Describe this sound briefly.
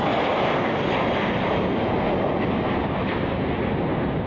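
Airbus A320 jet airliner's engines running at high power on departure.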